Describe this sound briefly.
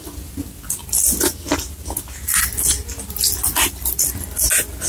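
Close-miked mouth sounds of a person eating by hand, chewing mouthfuls of pineapple, rice and smoked fish: many short wet clicks and smacks.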